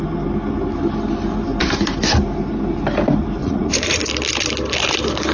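A few clicks as a plastic tub of spread is handled, then its aluminium foil seal is peeled back with a spell of crinkling for about two seconds.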